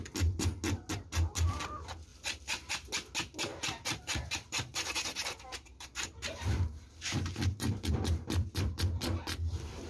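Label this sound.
knife scraping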